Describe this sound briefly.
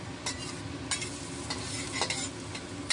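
Metal spatula scraping and clinking against a stainless steel wok as minced garlic and ginger are stir-fried in hot oil, with a light sizzle. The scrapes and clicks come irregularly over a steady low hum.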